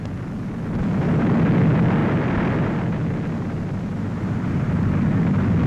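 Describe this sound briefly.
Rumble and crash of a bomb-damaged brick wall collapsing into rubble as it is pulled down in demolition.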